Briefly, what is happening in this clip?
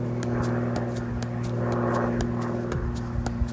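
Soccer ball being juggled.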